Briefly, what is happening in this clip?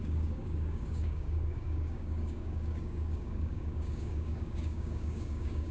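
Alexander Dennis Enviro400 MMC double-decker bus on the move, heard from inside the passenger cabin: a steady, loud low rumble of engine and road noise.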